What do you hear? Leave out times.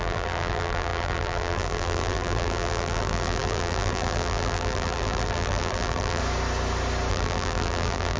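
A pressure washer's engine runs steadily.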